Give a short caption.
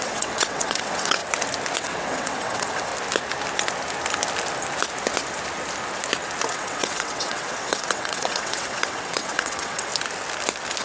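Outdoor ambience: a steady soft hiss with sharp ticks and pops at irregular intervals, sometimes several close together.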